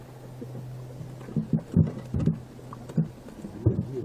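Dull, irregular thumps as live fish are shaken out of a woven basket fish trap and flop about on the boat's floor, about eight knocks in all, loudest about two seconds in, over a steady low hum.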